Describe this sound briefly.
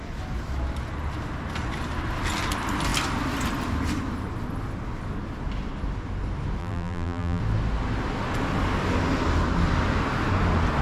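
Street traffic.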